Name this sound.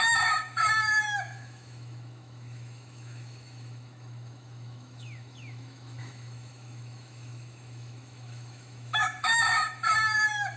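rooster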